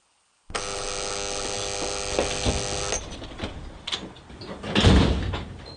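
Electric door buzzer sounding in one steady buzz of about two and a half seconds that cuts off abruptly, rousing someone who was asleep. About two seconds later comes a loud thump at the door.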